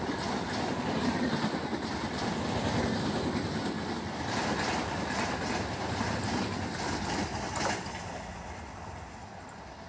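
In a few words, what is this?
passenger train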